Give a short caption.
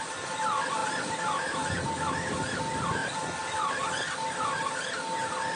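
Machinery running with a steady hum.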